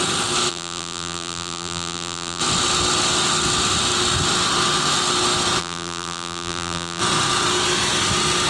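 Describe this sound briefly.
Homemade camshaft grinder: its electric motor and belt-driven grinding wheel run with a steady hum.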